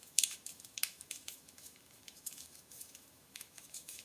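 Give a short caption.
Paper and cardboard craft pieces handled on a tabletop.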